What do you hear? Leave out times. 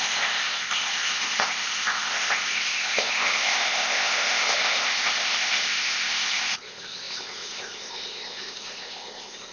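Cumin seeds and diced potatoes frying in hot oil in a pan.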